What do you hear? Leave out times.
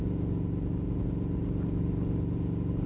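Motorcycle engine running at town speed, with low wind rumble on the microphone.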